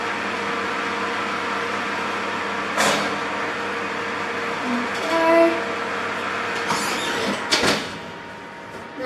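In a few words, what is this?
kitchenware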